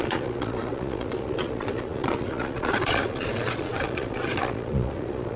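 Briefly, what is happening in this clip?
Dry, brittle fallen houseplant leaves crackling and rustling against a woven seagrass basket as they are handled. The crackles come in several short spells.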